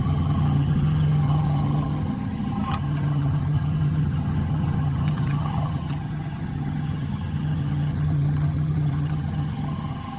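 Helicopter flying over, a steady low drone that dips a little about one and a half seconds in, swells again, then fades toward the end.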